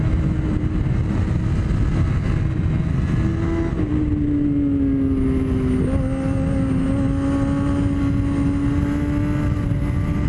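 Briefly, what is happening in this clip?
Superbike's inline-four engine heard onboard at track speed over constant wind rush.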